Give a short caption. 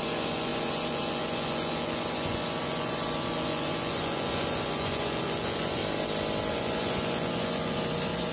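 Sun Joe pressure washer running steadily, its pump motor humming under the hiss of a plain-water spray jet hitting a pickup truck's body: a pre-rinse before foaming.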